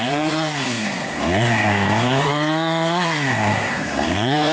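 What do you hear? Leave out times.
Chainsaw engine running steadily.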